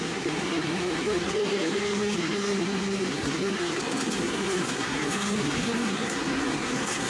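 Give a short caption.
Recorded Tiger I tank engine played back as a model tank's engine sound: a heavy engine running steadily, its revs rising and falling a few times.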